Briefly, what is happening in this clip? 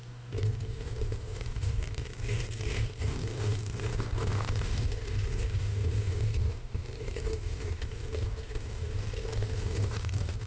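A small twisted-wire bristle brush rubbed and scraped directly on a foam-covered microphone, giving a continuous close scratchy rustle over a low rumble from contact with the mic.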